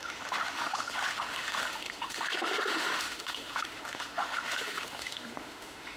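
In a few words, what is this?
water splashing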